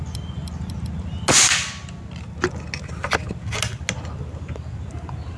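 A Bocap Jawa PCP air rifle fires a single shot, a sharp crack with a brief fading tail, about a second in. A few much lighter clicks follow over the next few seconds.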